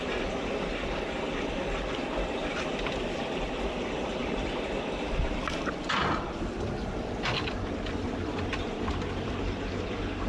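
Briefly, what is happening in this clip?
Steady rushing background noise.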